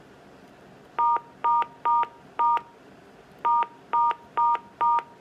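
Touch-tone (DTMF) keypad tones from a Panasonic desk phone: the star key pressed eight times, in two quick runs of four short beeps with a pause of about a second between the runs.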